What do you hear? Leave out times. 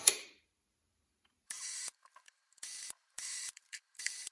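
Small metal lathe with 3D-printed plastic change gears running steadily during a thread-cutting pass, a hum with several steady tones.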